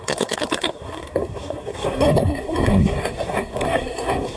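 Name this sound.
paintball marker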